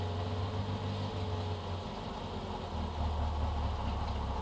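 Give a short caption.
Citroën AX GTI rally car's small four-cylinder engine idling steadily, heard from inside the cabin while the car waits at the stage start; the low hum swells and dips a little now and then.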